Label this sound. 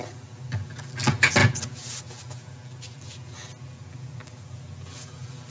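knocks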